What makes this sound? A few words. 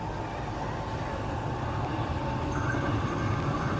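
diesel locomotive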